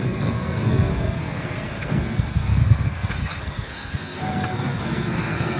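Distant whine of a small RC plane's brushless electric motor and propeller: a thin high tone that wavers up and down in pitch as the plane manoeuvres. Gusty wind buffets the microphone underneath it.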